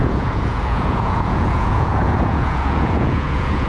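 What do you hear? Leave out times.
Steady street traffic noise mixed with a low, fluttering wind rumble on the microphone of a camera riding along on a moving bicycle, with no distinct single event standing out.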